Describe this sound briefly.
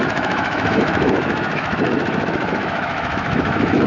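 Single-cylinder Kubota RT120 diesel engine of a two-wheel walking tractor running steadily with a rapid, knocking beat while the tractor is stuck in deep mud, its wheels trying to drive it out.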